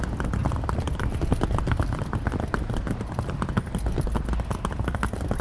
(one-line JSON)
{"title": "St. Gallen (CH), walking with suitcase", "description": "walking with a trolley, changing subsoil (pebbles, concrete etc.). recorded june 8, 2008. - project: \"hasenbrot - a private sound diary\"", "latitude": "47.43", "longitude": "9.38", "altitude": "663", "timezone": "GMT+1"}